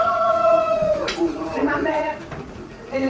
Maintenon, France - Lunch time
In the kitchen of two old persons. They are eating their lunch. Sometimes there's some long ponderous silences. I made no changes to this recording.
1 January 2016, 12:10